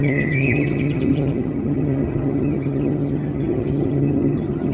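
Twin-engine jet airliner passing overhead, its engines making a steady low rumble. A small bird chirps briefly about half a second in and again at the very end.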